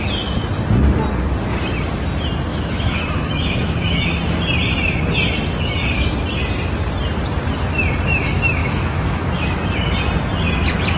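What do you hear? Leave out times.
Birds chirping in quick, repeated short notes over a steady low background rumble.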